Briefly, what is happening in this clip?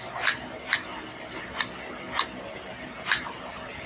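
Stylus and fingertip tapping a Samsung Galaxy Note 9's glass touchscreen while typing on the on-screen keyboard.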